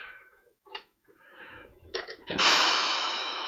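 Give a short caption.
A man's forceful breaths out while exercising.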